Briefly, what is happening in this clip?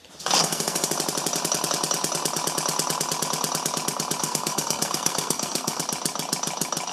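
Thompson model gas engine, built from a casting kit, firing up after a few light clicks and knocks of hands at the engine.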